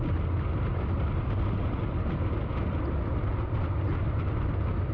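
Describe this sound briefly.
Steady, loud wind rumble on the microphone of a handlebar-mounted camera on a road bike moving at about 60–70 km/h, mixed with road noise from the tyres.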